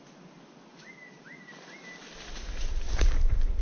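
Three short high whistled bird calls about a second in. From a little past halfway, a loud rushing, rumbling commotion as a pheasant flushes with beating wings and the hunter swings his shotgun onto it, the head-mounted camera jostled by the sudden movement.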